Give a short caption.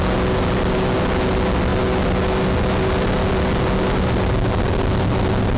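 Engine of a weight-shift microlight trike running steadily in flight, under a loud rush of wind on the microphone.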